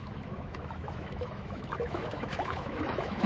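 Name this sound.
water splashing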